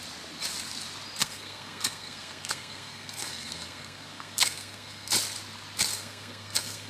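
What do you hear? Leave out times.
Hand hoe chopping into soil and roots.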